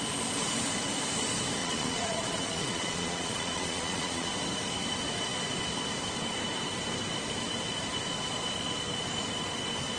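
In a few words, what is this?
train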